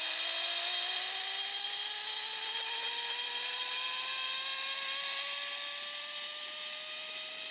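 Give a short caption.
Zip line trolley pulleys running along the steel cable.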